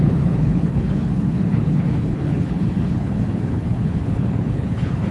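Freight train rolling past: a steady low rumble of steel wheels on rail, with a few faint clicks from the wheels over rail joints.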